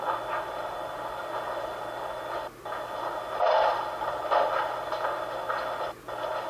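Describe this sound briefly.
Video baby monitor's speaker giving out a steady hiss of transmitted room sound.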